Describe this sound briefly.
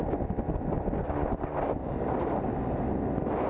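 Wind rushing over the microphone of a riding motorcycle, over the steady hum of its engine at road speed.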